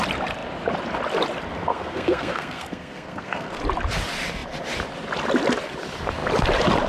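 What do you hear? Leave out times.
Water sloshing and splashing irregularly around the legs of an angler wading out into a slow river.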